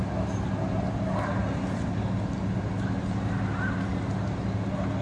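Steady low hum of an engine running at idle.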